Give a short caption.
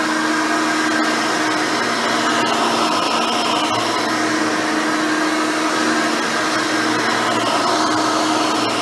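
Hoover Elite 600 upright vacuum cleaner, with its 6-amp motor, running with a steady hum as it is pushed back and forth over carpet.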